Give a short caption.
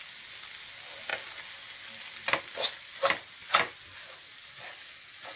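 A metal fork stirring and tossing noodles in a nonstick frying pan, mixing in the soy sauce, vinegar and masala.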